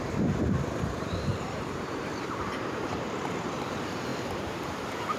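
Wind buffeting the phone's microphone over the steady rush of low surf on a sandy beach, with a few stronger low gusts about half a second in.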